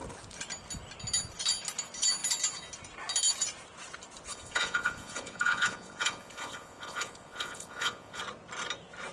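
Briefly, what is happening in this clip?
Steel chain and logging tongs clinking and rattling as they are handled and hooked onto a log skidder frame, in several runs of quick metallic clinks.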